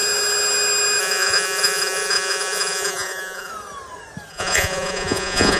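Small electric air pump inflating a kiddie pool, running with a steady whine, then switched off about three seconds in and spinning down with falling pitch. A couple of sharp clicks follow near the end.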